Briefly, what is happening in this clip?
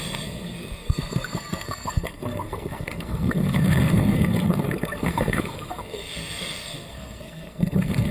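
Scuba diver's regulator breathing underwater.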